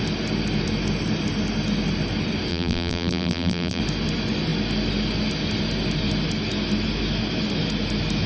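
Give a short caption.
A laser tattoo-removal handpiece firing a fast, even run of snapping clicks, over the steady rush of a cold-air skin cooler blowing through a hose onto the treated skin.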